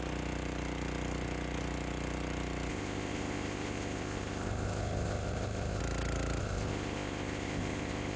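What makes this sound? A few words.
log splitter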